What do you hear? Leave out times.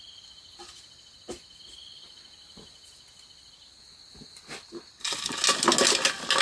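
Three stretches of rustling and handling noise.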